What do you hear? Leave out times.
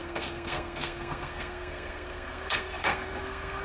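Hand ratchet with a 10 mm socket working bolts loose.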